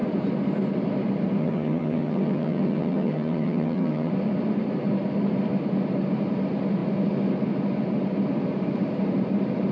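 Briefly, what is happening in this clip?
Steady cabin noise of a jet airliner taxiing onto the runway, its engines at low thrust: an even drone with a low hum that neither rises nor falls.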